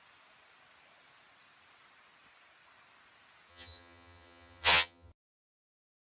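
Camera shutter: a click with a low rumble about four seconds in, then a loud, sharp shutter snap about a second later, after a few seconds of faint hiss.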